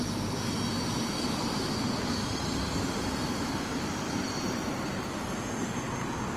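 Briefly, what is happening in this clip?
Red double-deck regional train running over an elevated concrete viaduct, with a low rumble and wheel squeal in several steady, high-pitched tones.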